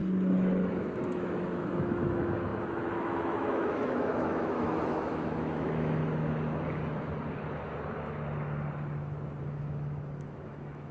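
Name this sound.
road traffic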